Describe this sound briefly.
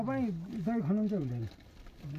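A man's voice talking in short phrases, with light clinks of steel bowls being handled around it.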